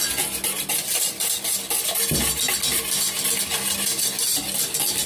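Wire whisk beating a thin barbecue sauce in a stainless steel bowl: a fast, continuous run of scraping, clinking strokes against the metal, with one low bump about two seconds in.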